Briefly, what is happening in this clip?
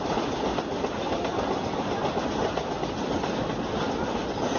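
Steel train wheels clattering over rail joints as a Ro-Ro freight train of lorries on flat wagons passes close by on the adjacent track, heard from a moving train. The noise is loud and steady.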